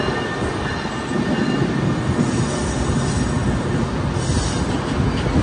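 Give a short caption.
NJ Transit train, an ALP-46 electric locomotive hauling coaches, pulling out of the station and rolling past: steel wheels rumbling and clicking over the rail joints.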